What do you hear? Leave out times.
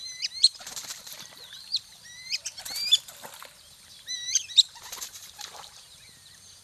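Netted whistling ducks giving a constant chorus of short, shrill whistles.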